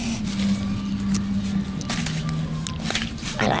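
A steady low background hum with a few faint clicks, then a man's voice just before the end.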